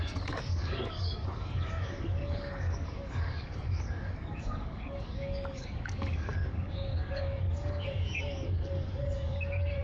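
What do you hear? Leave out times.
Several birds chirping and calling, with many short chirps, over a steady low rumble.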